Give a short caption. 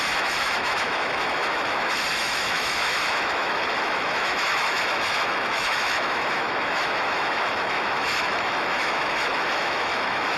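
Loud, steady rush of wind on the microphone of a camera mounted outside a moving car, an even noise that covers any engine or tyre sound.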